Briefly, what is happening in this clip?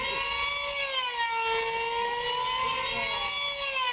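F2A control-line speed model's 2.5 cc engine screaming at full throttle as the model laps the circle, a high buzzing whine with many overtones.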